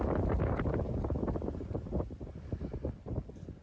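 Wind buffeting the microphone in rough gusts, loudest in the first two seconds and then easing off.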